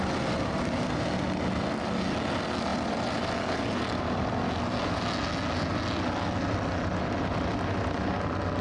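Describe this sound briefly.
A pack of Ford Crown Victoria race cars with V8 engines running laps on a dirt oval. Several engines sound at once, their pitch rising and falling as the cars accelerate and pass.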